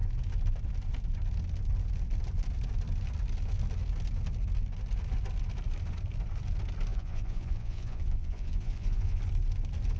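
Rain hitting a car's windscreen and body, heard from inside the moving car over a steady low rumble of engine and road noise.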